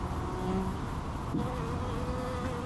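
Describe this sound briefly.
Honey bee buzzing in flight close to the microphone.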